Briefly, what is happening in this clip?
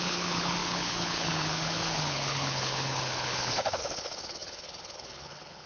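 Turbocharged diesel pro stock pulling tractor at full throttle dragging a weight-transfer sled, its turbo whistling high above the engine.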